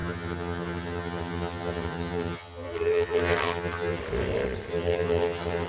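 Water sloshing and splashing, then, about halfway through, a hippopotamus gives one long, rough call that bends up in pitch at its start.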